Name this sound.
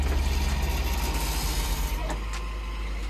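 truck engine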